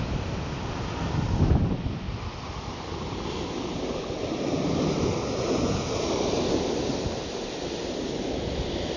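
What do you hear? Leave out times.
Rough sea surf washing and breaking against rocks, with wind buffeting the microphone.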